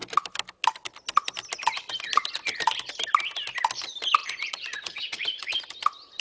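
Rapid computer keyboard typing, with a clock ticking about twice a second and high wavering chirps over it.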